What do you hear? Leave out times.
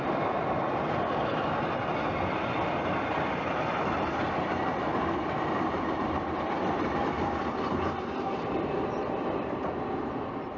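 A four-car vintage Kotoden electric train running across a steel girder railway bridge.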